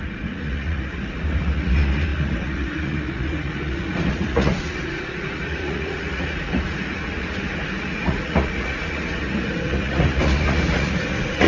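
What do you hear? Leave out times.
Fukui Railway 200 series tram running on street track, heard from inside the car: a steady low rumble of the running gear.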